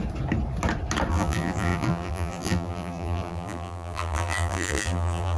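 Light clicks and taps of a smart deadbolt's interior housing being handled and fitted against the door's lock hardware. They are scattered, with a quick run of them about four to five seconds in.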